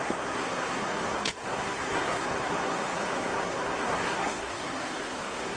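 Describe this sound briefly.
Shallow stream running over rocks, a steady rush of water.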